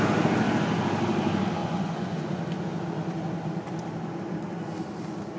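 A vehicle engine droning steadily in the background, loudest near the start and slowly fading away.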